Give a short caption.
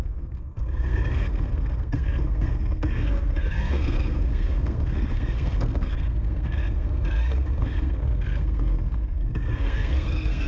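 Remote-controlled car's motor and drivetrain whining over a heavy rumble of tyres and body vibration on pavement, heard from a camera riding on the car.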